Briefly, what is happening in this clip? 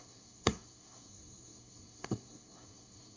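Punch needle threaded with yarn driven through fabric stretched taut in an embroidery hoop.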